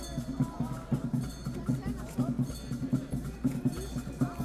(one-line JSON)
{"title": "Hessenplatz, Linz, Österreich - antifaschistische Kundgebung gegen den burschenbundball", "date": "2015-01-10 19:30:00", "description": "antifaschistische kundgebung gegen den burschenbundball am hessenplatz", "latitude": "48.30", "longitude": "14.29", "altitude": "264", "timezone": "Europe/Vienna"}